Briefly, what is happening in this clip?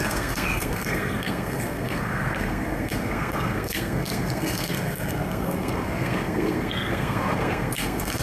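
Close-up chewing and mouth sounds of a person eating mutton kacchi biryani by hand.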